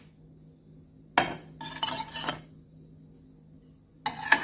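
A flat spatula scraping and clinking against a frying pan as it slides under a bread pizza to lift it: two bursts, about one and a half seconds in and again near the end.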